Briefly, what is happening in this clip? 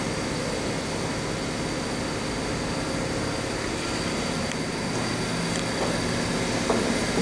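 Steady industrial machinery running: a continuous hum with a few sharp clicks.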